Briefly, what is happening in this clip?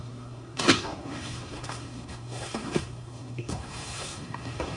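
Cardboard box flaps being opened and folded back by hand: scattered knocks, taps and cardboard rustles.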